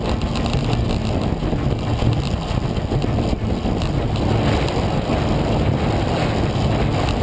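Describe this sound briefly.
Steady rush of wind buffeting the microphone of a bike-mounted camera on a track bicycle racing at speed around a wooden velodrome.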